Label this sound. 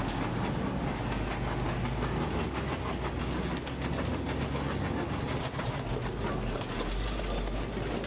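truck engine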